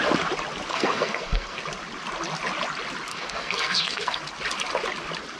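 Moving river water lapping and trickling, with many small irregular splashes and ticks.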